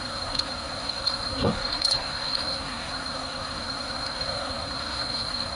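Handling noise from Swiss Army knives turned in the hands: a few small clicks and taps, a soft knock about one and a half seconds in and a quick cluster of clicks just after. A faint steady high whine runs underneath.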